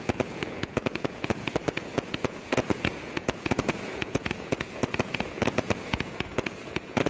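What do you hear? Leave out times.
Fireworks display.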